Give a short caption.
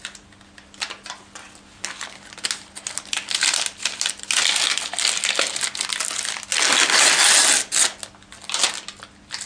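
Plastic sterile packaging of cannulation equipment being handled and peeled open, crinkling in several bursts, with many scattered clicks and taps as items are set down in a plastic tray.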